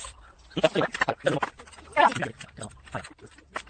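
Short bursts of a person's voice without clear words, with wavering pitch, about a second in and again about two seconds in.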